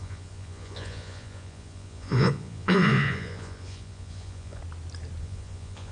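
A man clears his throat: two short rough bursts about two and a half seconds in, the second louder.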